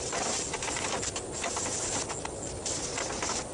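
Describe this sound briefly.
Cleaning down a sanded bench seat: irregular short hissing strokes from a trigger spray bottle being squirted and a cloth wiping the surface.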